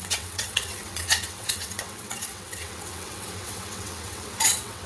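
A steel spoon and bowl clinking and scraping against an aluminium pan as ground spice powder is stirred into hot oil, over a faint steady sizzle. The clicks come quickly at first and then thin out, with one sharp clink near the end.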